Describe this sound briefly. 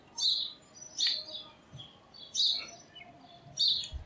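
House sparrow chirping.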